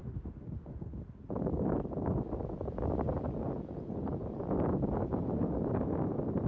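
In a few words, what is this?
wind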